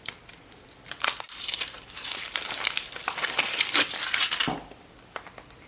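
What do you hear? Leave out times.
Foil wrapper crinkling as it is peeled off a hollow chocolate egg.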